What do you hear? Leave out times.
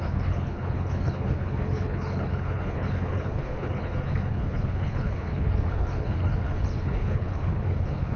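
Low, steady drone of a passing container ship's engine, made of several steady hum tones, with small birds chirping repeatedly over it.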